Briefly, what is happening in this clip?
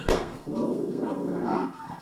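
Jack Russell Terrier puppies growling and yipping as they play, with short, sharp barks breaking in again and again.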